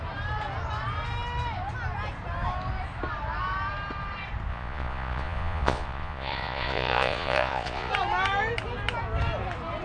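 Young softball players shouting and chanting cheers in high voices, loudest a little past the middle. There is a single sharp crack about five and a half seconds in, over a steady low rumble.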